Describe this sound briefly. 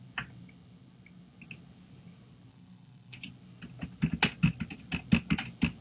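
Typing on a computer keyboard: several runs of rapid key clicks with short pauses between, and a few single taps before the first run.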